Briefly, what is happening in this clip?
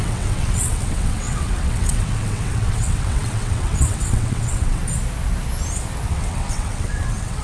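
Outdoor ambience.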